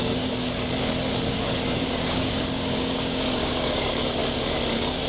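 ATV engine running at a steady pace along a rough dirt trail, its note holding level throughout, over a constant rushing of wind and trail noise.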